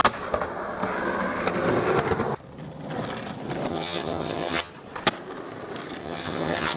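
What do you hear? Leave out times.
Skateboard sound from street skating: urethane wheels rolling on concrete and asphalt, broken by sharp clacks as the board pops, hits and lands.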